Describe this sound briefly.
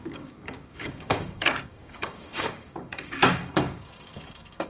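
Metal latch on a wooden door clacking and rattling as it is worked open, a run of sharp clicks and knocks.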